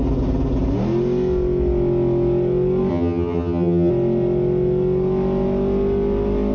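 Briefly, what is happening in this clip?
Chevrolet Trailblazer SS drag truck's engine revving hard in a burnout.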